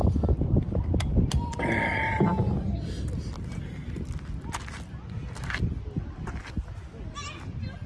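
Park ambience: a low wind rumble on the microphone, strongest in the first few seconds, scattered footsteps on gravel, and faint distant voices of children playing, one rising clearly near the end.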